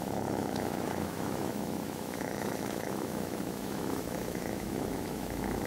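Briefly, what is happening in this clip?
Kitten purring loudly and steadily while being stroked.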